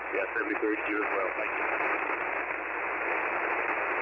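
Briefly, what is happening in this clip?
A ham radio voice coming in over single-sideband, narrow and thin and buried in band hiss; most likely the other station answering a sign-off.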